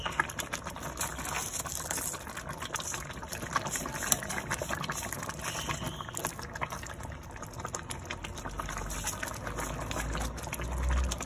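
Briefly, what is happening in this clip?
A pot of chicken soup in red broth boiling, a steady dense bubbling and popping.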